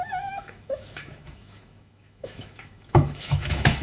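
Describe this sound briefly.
A border collie and a cat play fighting: two short high cries early on.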